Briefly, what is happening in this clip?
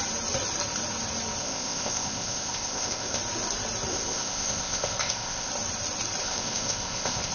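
Batter-coated potato pieces deep-frying in hot oil: a steady sizzle with frequent scattered sharp pops.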